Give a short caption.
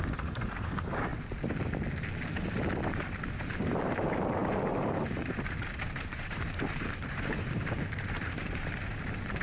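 Wind buffeting the microphone of a camera on a mountain bike descending a rocky dirt singletrack, over the rush of knobby tyres on loose stones and the bike's frequent clicks and rattles.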